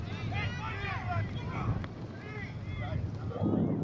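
Distant shouting voices carrying across an outdoor football field, over steady wind rumbling on the microphone, with a short louder burst of noise near the end.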